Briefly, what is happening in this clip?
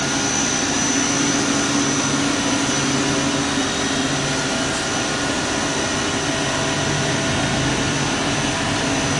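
Steady machine hum and hiss with a thin high whine, held throughout and growing slightly louder: a powered-up CNC lathe idling, its hydraulic unit and cabinet cooling fans running.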